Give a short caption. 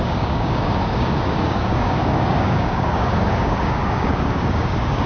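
Steady low rumble of wind and tyre noise from a car driving at freeway speed, picked up by a camera mounted outside on the hood, with wind on the microphone.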